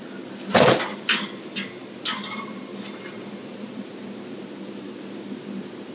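A single knock about half a second in, followed by a few light clicks and brief faint high peeps from pet lovebirds moving about their wire cage; otherwise quiet room tone.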